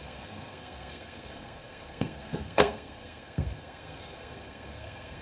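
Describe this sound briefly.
Pan of vegetables cooking over a wood fire, a steady low hiss, with a few scattered knocks and thumps.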